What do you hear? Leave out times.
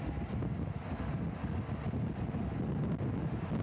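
Hurricane simulator blowing wind through its tube.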